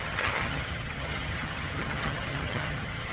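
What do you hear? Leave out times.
Storm wind gusting and blowing across the microphone.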